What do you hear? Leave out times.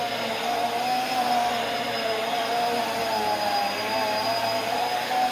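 Bissell upright bagless vacuum cleaner running steadily while being pushed over carpet. Its motor tone wavers slightly in pitch, with a thin high whine above it.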